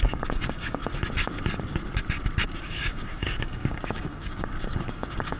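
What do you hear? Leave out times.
Mountain bike rolling over rough, patched asphalt: tyre rumble with frequent sharp rattles and clicks from the bike, over a steady hiss of wind.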